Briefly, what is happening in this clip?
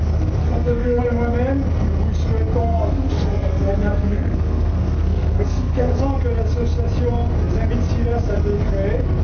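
Steady low hum of a tour boat's engine running under a man's voice speaking through a microphone and loudspeaker.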